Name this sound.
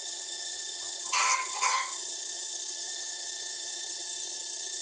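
chicken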